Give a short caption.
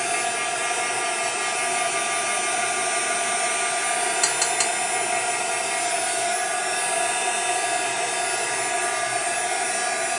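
Handheld craft heat tool blowing steadily to dry wet watercolour paint: a rush of air with a constant motor whine.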